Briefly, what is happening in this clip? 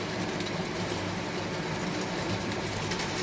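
Wave soldering machine running, its motors giving a steady hum under the rattle of the finger-chain conveyor.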